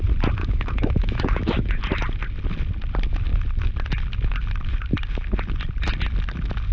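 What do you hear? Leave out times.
Strong squall wind buffeting the microphone in a constant low rumble, with many sharp crackles and pops throughout.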